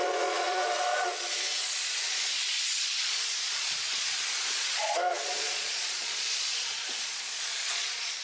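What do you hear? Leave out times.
Class C10 steam tank locomotive (No. 8, built 1930) hissing loudly as steam vents from its open cylinder drain cocks.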